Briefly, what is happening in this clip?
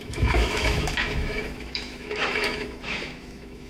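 Cauliflower pieces tipped from an air fryer basket into a nonstick frying pan of sauce, with the basket and a plastic spatula knocking and scraping against the pan. There are a few light clatters.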